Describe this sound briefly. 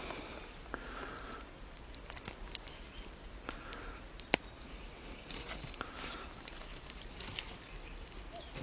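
Small wood campfire crackling with sharp, irregular pops, while sticks are pushed and shifted in the embers.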